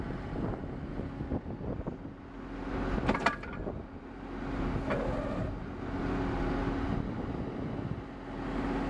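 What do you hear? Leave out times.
Cat D3K LGP crawler dozer's four-cylinder diesel engine running.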